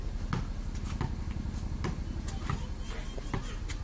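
Basketball dribbled on a hard-packed dirt court: sharp bounces about every half second to second, some six or seven in all.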